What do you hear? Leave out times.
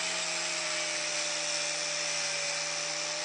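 Corded angle grinder cutting notches into a steel threaded bar, a steady high motor whine over the grinding hiss of the disc on metal.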